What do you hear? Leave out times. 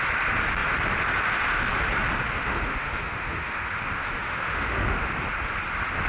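Sea waves breaking and washing over a rocky, pebbly shore, with wind on the microphone.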